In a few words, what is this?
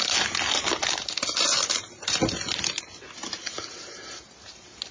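plastic wrapper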